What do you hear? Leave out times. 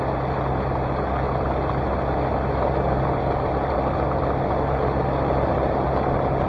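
Outboard motor of a Shadow Cast 16 skiff running steadily at high speed, with wind and water rushing past the hull.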